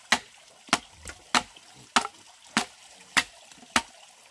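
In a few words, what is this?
wood chopping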